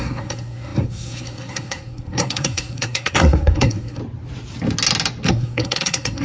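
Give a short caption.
Click-type torque wrench ratcheting in short, irregular runs of clicks, with knocks of tools on metal, as a sway bar link's lock nut is tightened to 65 foot-pounds.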